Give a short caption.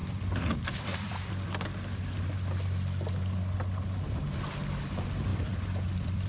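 Mercury outboard motor running steadily on a small boat.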